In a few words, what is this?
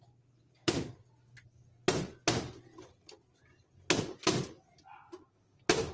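balloon pop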